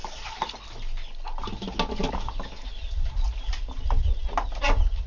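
Small scattered taps and clicks of people eating from bowls and a pot, with a few short animal calls and a low rumble that grows louder near the end.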